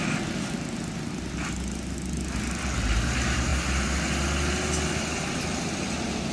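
Heavy trucks passing on a road: a tow truck's diesel engine pulling a cement mixer truck on tow, over steady road noise. A deep engine drone swells in the middle as the trucks go by.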